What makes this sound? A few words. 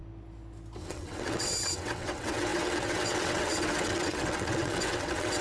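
sewing machine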